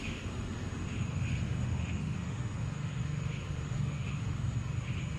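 Insect chorus with a steady high-pitched drone, and short chirps repeating at uneven intervals over a low rumble. A brief click comes just after the start.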